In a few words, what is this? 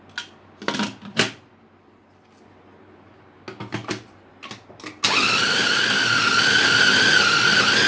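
food chopper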